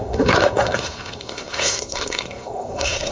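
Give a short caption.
Silicone pop-it fidget toy being pressed.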